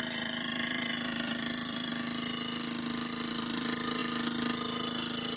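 Mamod Minor 2 model steam engine running steadily, driving a line shaft and a belt-driven VCR-motor generator: a continuous whirring hum with a fast, even beat.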